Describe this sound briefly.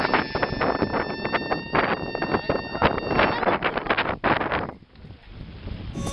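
Wind buffeting the microphone.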